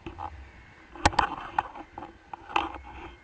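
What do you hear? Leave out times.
Wind buffeting the action camera's microphone in paraglider flight: a steady low rumble.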